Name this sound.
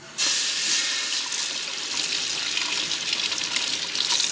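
water tap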